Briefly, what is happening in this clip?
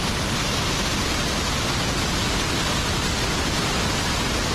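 The American Falls at Niagara crashing onto the rocks close below: a loud, steady rush of falling water.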